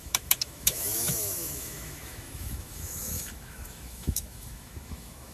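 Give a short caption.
Electric motor of a Mercury outboard's hydraulic power-trim pump, wired straight to the battery through jumper leads. It makes a few short whirring runs.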